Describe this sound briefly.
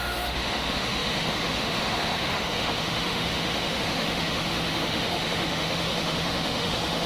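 Band sawmill running steadily.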